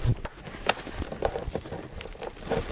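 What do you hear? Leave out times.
Plastic trim-removal tool prying at the tight retaining clips of a BMW F10 rear door panel.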